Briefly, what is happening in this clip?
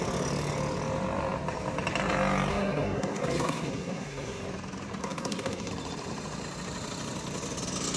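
A long procession of scooters riding past one after another, classic two-stroke Lambrettas and Vespas mixed with modern Vespas.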